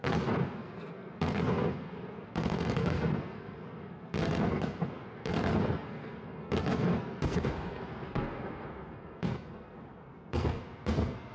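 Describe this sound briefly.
A daytime fireworks display.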